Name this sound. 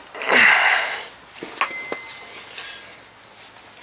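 hand tools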